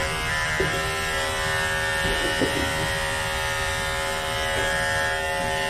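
Cordless electric dog clippers running with a steady buzz as they shave through matted fur.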